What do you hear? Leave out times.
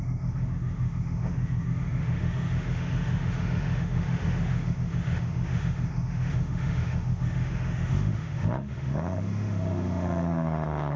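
Diesel engines of a loaded six-wheel dump truck and a tractor pushing it, running hard with a loud exhaust as the truck struggles to climb out of loose laterite where it is stuck.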